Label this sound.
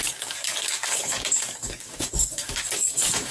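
packaging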